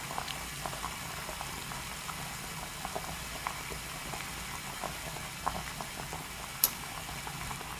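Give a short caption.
Peaches simmering in sugar syrup in an enamel saucepan: a steady bubbling hiss, with a few sharp clinks of a mesh skimmer against the pot.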